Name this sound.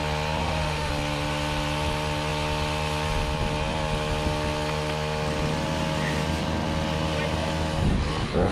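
pole saw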